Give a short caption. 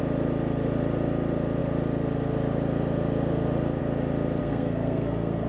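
15.5 hp Briggs & Stratton engine of a riding lawn mower running steadily at speed.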